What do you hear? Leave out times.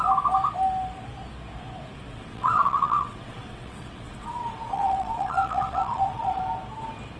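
Zebra dove (perkutut) cooing.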